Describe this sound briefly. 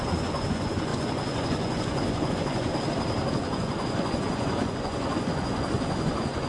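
English Electric Class 40 diesel locomotive running at speed: the engine's drone and the wheels on the track, with a steady high turbocharger whistle that slowly falls in pitch.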